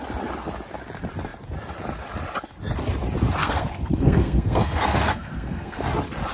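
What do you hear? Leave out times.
Wind buffeting the microphone of a camera carried by a skier, with skis hissing and scraping over packed snow.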